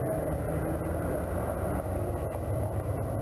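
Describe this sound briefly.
Outdoor background noise with indistinct voices and chatter, interrupted by a few abrupt cuts.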